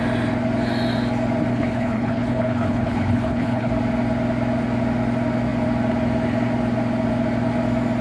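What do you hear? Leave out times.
A steady low hum from a running machine, unchanging throughout.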